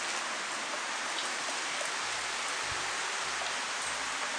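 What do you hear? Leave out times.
Steady rain falling, an even hiss that keeps on without a break.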